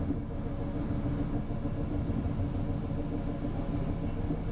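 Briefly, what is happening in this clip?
Steady rumble of an Intercity passenger train heard from inside a carriage as it runs along the track, with a steady hum and a few faint clicks.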